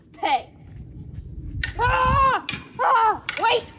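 Girls shouting and crying out in a play fight with sticks, one long held yell about halfway through, with a few sharp clacks of wooden sticks striking.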